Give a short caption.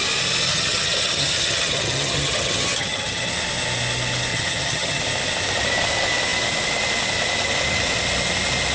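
A few sharp clicks.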